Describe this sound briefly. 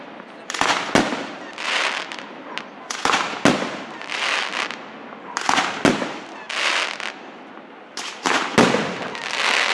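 Aerial fireworks display.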